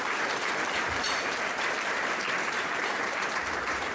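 Audience applauding steadily, a roomful of people clapping to welcome an award recipient to the stage.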